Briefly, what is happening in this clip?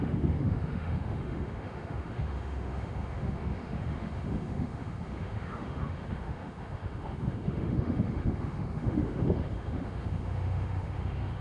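Wind buffeting the phone's microphone: a low, uneven rumble that swells and fades in gusts.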